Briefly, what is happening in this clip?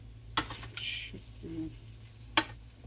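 Serving tongs clinking against a stainless-steel skillet and a ceramic plate while noodles are lifted out and served.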